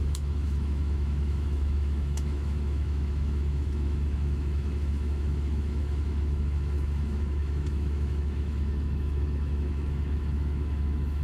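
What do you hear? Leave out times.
Airbus A320-200 cabin noise in flight: a loud, steady, deep rumble of engine and airflow, with faint steady whining tones above it.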